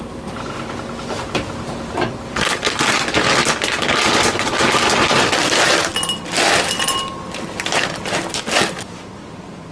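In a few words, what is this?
plastic bag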